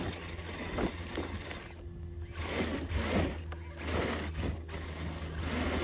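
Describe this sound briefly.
Redcat Gen8 RC rock crawler's Hobbywing Xerun Axe brushless motor and drivetrain whining in bursts under throttle.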